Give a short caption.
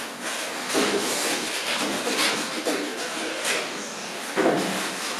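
Sponges rubbing and dabbing black acrylic paint onto a canvas on an easel: a continuous run of short, irregular scratchy strokes.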